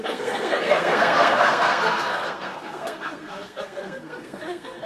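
Comedy club audience laughing, swelling right away, peaking about a second in and dying down over the last few seconds.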